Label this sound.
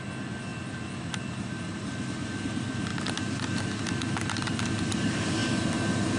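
diesel locomotive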